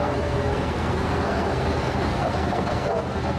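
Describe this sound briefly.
The diesel engine of a piece of heavy earthmoving machinery running steadily, with a few short knocks.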